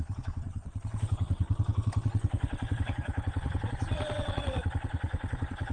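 Arctic Cat 450 XC quad's single-cylinder four-stroke engine idling with a fast, even pulsing beat, which grows louder about a second in.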